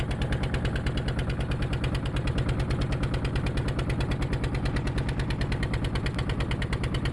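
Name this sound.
boat engine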